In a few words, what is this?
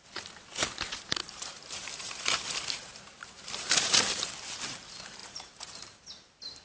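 leaf litter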